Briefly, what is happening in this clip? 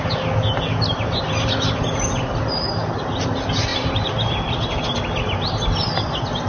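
Wild birds chirping and singing, many short overlapping chirps with some rising and falling whistled notes, over a steady low background noise.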